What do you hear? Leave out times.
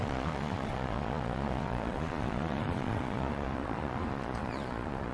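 Steady rumble of city road traffic, with faint engine hum and no single vehicle standing out.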